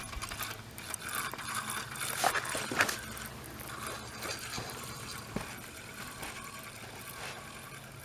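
Fishing reel being wound in to retrieve a hooked fish, with rapid ticking from the reel and a couple of louder knocks of handling about two and a half seconds in.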